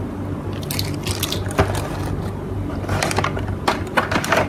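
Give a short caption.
A thin clear plastic bag crinkling and rustling as a model airliner is handled and drawn out of it. First come a few scattered clicks and taps against the clear plastic packaging tray.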